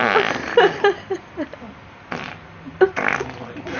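Raspberries blown with the mouth pressed against the bare skin of a leg: a loud burst near the start, short squeaky blips after it, and two more bursts in the second half.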